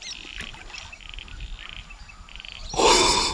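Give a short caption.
A hooked silver perch splashing and thrashing at the water's surface as it is played in to the bank.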